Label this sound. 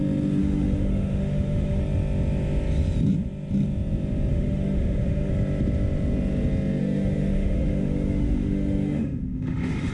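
motor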